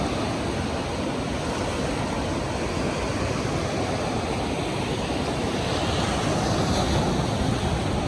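Steady rushing noise with no tones or clicks, swelling slightly about six to seven seconds in.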